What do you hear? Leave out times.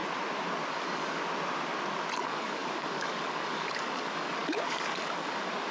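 Steady rush of river water flowing over rocks in shallow pocket water. Several brief splashes and knocks stand out.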